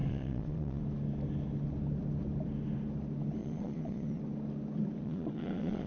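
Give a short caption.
Electric trolling motor humming steadily as it holds the boat in position.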